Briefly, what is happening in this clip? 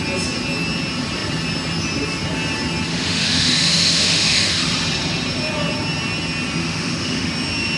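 Steady machinery drone of a woodshop, a low hum with several steady tones over it.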